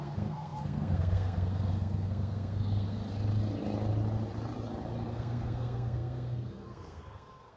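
Scania V8 truck engine running with a steady low note, fading away about seven seconds in.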